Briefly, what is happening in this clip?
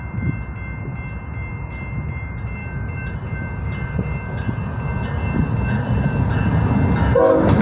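Railroad crossing bell ringing steadily as an approaching BNSF freight led by a GE ES44DC locomotive sounds its horn.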